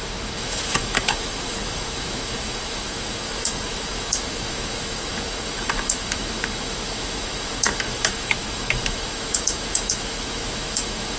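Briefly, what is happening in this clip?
Irregular single clicks of a computer mouse and keyboard keys, a dozen or so spread unevenly, over a steady background hiss.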